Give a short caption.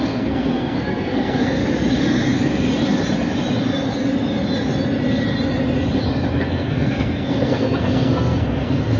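Double-stack intermodal well cars of a freight train rolling past at speed: a steady, loud noise of steel wheels running on the rails.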